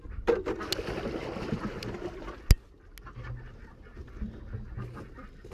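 Water poured from a bucket into a ducks' water tub for about two seconds, with ducks quacking. A single sharp knock near the middle is the loudest sound.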